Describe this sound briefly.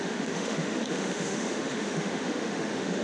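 Steady rushing of river water running over a rocky riffle.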